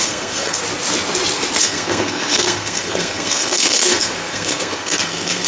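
Soft scratchy rustling of hands pressing a Velcro strip along the edge of a latex mask, in short irregular bursts with a louder rustle about three and a half seconds in.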